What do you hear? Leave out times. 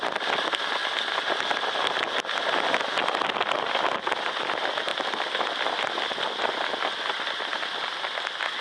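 Harness racehorses pulling sulkies at speed on a dirt track: a steady rushing clatter of many hooves and wheels on the dirt.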